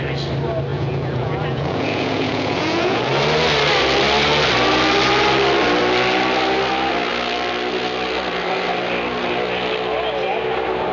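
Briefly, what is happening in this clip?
Drag racing cars at a dragstrip.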